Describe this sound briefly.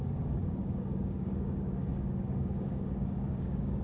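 Steady road noise and engine drone inside the cabin of a car travelling at freeway speed, a continuous low rumble.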